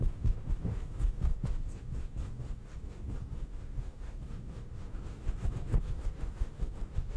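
Hands kneading and rubbing right at the microphone in a mimed close-up massage: irregular soft low thuds and rubbing, with a run of fine crackles throughout.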